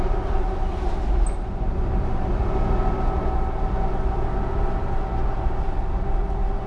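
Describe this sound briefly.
Interior sound of a New Flyer D60LFR articulated diesel bus under way, heard from inside the passenger cabin: a loud, steady drone with a few held humming tones from the engine and drivetrain.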